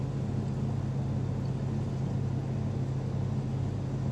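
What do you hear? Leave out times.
Steady low machine hum.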